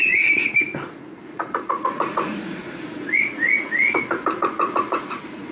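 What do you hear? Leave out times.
Male cockatiel talking.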